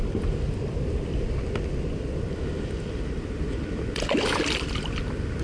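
Steady low rumble of wind and water around an inflatable boat, with a short splash about three and a half seconds in as a small largemouth bass is let go back into the lake.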